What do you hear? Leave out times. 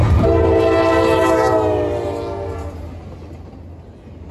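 Norfolk Southern diesel locomotive approaching with a low engine rumble, sounding its horn in four blasts (long, long, short, long), the signal for a grade crossing.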